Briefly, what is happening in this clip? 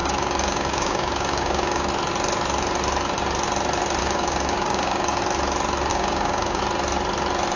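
Film projector running with a steady mechanical clatter and hum.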